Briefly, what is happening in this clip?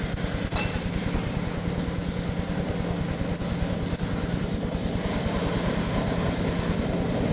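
Motocross bike engines running on the track, a steady mechanical drone with a constant hum, swelling briefly a couple of times as bikes come nearer.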